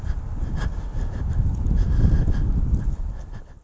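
Wind buffeting the microphone, an irregular low rumble that fades out near the end.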